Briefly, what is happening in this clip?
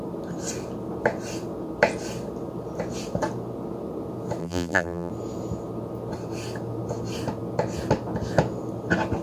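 Small kitchen knife slicing bananas on a wooden cutting board, the blade knocking on the board in sharp, irregular taps, over a steady low background hum.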